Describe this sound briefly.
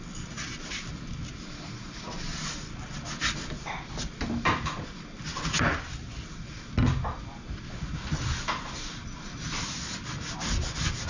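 Kitchen knife slicing an apple on a wooden cutting board: soft cutting and scraping through the fruit, with scattered sharp knocks of the blade on the board.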